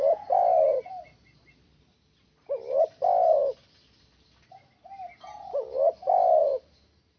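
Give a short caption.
Spotted dove cooing.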